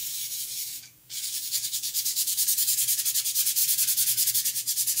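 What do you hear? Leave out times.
Paintbrush scrubbing paint onto textured mixed media paper.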